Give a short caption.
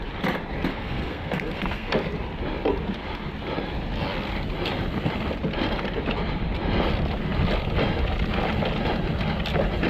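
Mountain bike descending a steep, rocky trail: tyres rumbling over rock and dirt, with frequent sharp knocks and rattles from the bike.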